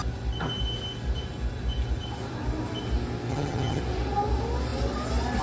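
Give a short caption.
Haas TL-2 CNC lathe spindle drive.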